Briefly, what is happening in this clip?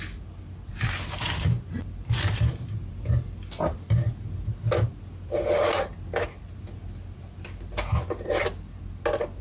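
Hands handling and fitting together the plastic tube sections of a NAOJ telescope kit: irregular rubbing, scraping and light clicks of plastic parts.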